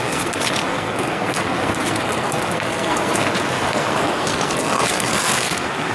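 Soft taps and scattered clicks as dead peroá (triggerfish) are handled and set down on bare rock beside a plastic bag, over a steady outdoor background hiss.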